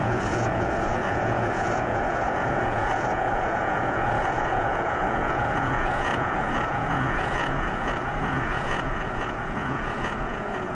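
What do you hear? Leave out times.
Dense, loud rumbling wall of noise from an experimental dark-ambient noise piece.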